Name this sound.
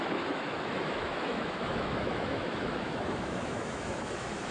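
river rapids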